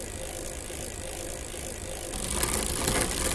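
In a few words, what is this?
bicycle freewheel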